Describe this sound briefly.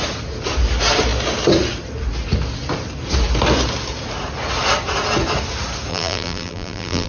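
Cardboard carton and the subwoofer's white wrapping rubbing, scraping and rustling as the heavy subwoofer is worked out of its box, with scattered knocks and thumps of handling.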